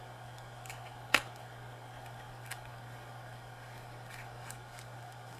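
A few small clicks and taps from a bottle of keypad-repair coating and its brush cap being handled over a remote's rubber keypad, the sharpest about a second in, over a steady low hum.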